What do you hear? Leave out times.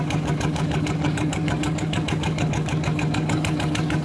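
Small fishing boat's engine running steadily at constant speed, a continuous fast-pulsing hum.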